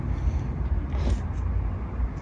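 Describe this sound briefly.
A few faint clicks and light handling noises from the plant pot, its label and its plastic wrapping, over a steady low rumble.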